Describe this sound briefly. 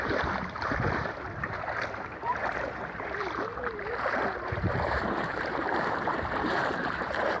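Shallow seawater sloshing and lapping at the water's edge.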